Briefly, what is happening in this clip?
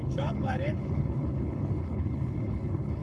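Steady rumble of wind buffeting the microphone and bicycle tyres rolling over a gravel trail during a ride.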